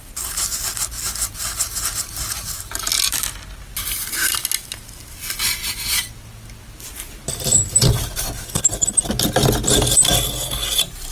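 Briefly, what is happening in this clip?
A small screwdriver scraping and prying at the rusty metal body of a pre-war Märklin model locomotive as it is taken apart by hand. The scraping and rubbing come in short spells.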